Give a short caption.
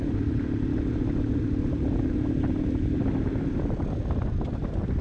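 Barton Volcano 50cc motorcycle engine under way, heard from the rider's seat with wind noise on the microphone.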